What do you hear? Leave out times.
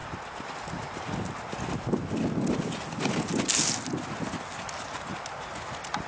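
A horse's hooves cantering on a sand arena, dull rhythmic thuds that grow louder as it approaches a jump.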